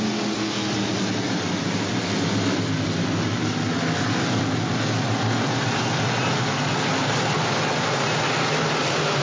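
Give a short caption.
A pack of dirt-track street stock race cars racing around the oval, their engines running loud and steady, rising and falling in pitch as they come through the turns.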